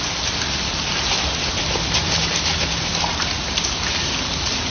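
Steady rain falling, with scattered small drop ticks.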